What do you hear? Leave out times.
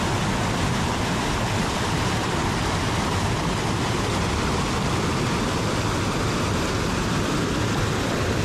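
Bash Bish Falls, a waterfall whose final drop is 60 to 80 feet, pouring heavily into its pool: a steady, loud rush of falling water.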